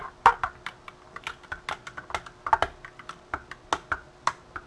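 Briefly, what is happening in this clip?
Hot water poured into a glass French press over coffee grounds.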